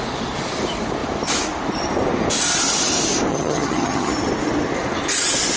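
A tram passing close by, its wheels running along the rails in a steady rumble, with two brief high, hissing bursts about two and a half and five and a half seconds in.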